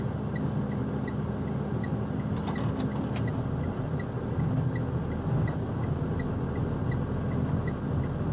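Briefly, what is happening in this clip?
Box truck's diesel engine running at low speed, heard as a steady low rumble inside the cab.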